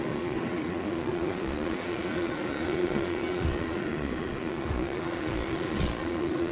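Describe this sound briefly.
Workhorse upright vacuum cleaner running steadily as it is pushed over carpet, its motor holding one steady tone.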